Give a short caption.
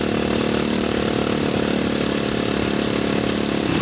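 Crosskart's Predator 459 single-cylinder engine running hard at a steady high pitch through a lap, heard onboard.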